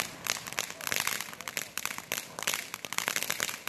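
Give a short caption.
Ground fountain firework spraying sparks.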